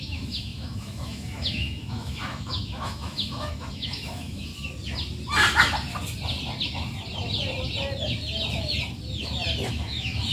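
Small birds chirping: short, quick downward chirps a couple of times a second, with one louder, sharper call about five and a half seconds in and busier chirping after it.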